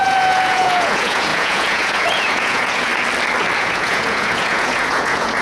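Audience applauding steadily in a hall, with one long rising whoop that holds for about a second near the start.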